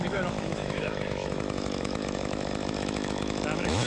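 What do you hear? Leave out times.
Two-stroke gas chainsaw cutting a large pine branch.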